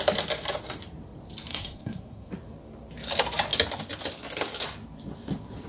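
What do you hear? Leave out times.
Rubber door gasket of a Bosch dishwasher being pulled out of its channel around the tub by hand.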